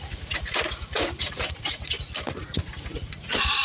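A goat bleats once, a short call of about half a second near the end, among a few scattered light knocks and clicks.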